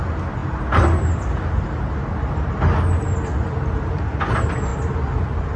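Wind buffeting the microphone on an open field, a steady uneven low rumble. A few brief, slightly louder sounds come through about a half, two and a half and four seconds in.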